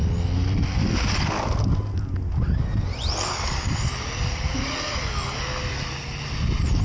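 Losi XXX-S RC car's Reedy 3300kv sensorless brushless motor whining as it is driven hard. The pitch climbs steeply about three seconds in and swoops up and down as the throttle is worked, over a steady low hum.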